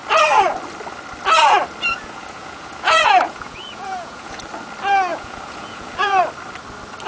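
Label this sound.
seabird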